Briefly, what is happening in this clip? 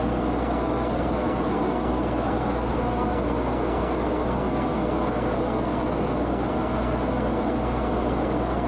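Freight train's container flat wagons rolling past alongside the platform: a steady, even noise of wheels running on the rails.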